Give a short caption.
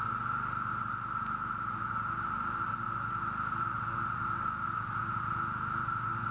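Dense chorus of Brood XIII 17-year periodical cicadas: a steady, unbroken high-pitched drone, with a low hum underneath.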